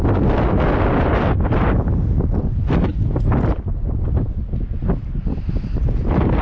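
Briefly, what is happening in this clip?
Strong, gusty wind buffeting the camera microphone: a loud, low rumble that surges and dips irregularly with the gusts.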